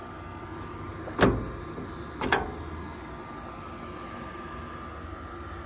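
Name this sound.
compartment door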